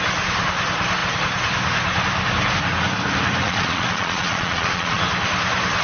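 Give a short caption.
Engine of a homemade helicopter running steadily at speed during a test run of its rotor and engine, a loud, unbroken mechanical drone with a hiss over it.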